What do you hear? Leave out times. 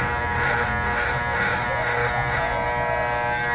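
Electric hair clippers buzzing steadily as they cut hair. A few short, sharp clicks break in.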